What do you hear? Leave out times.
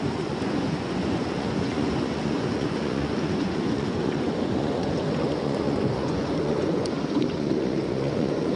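Fast mountain creek rushing over rocks through a whitewater riffle: a steady, even rush of water.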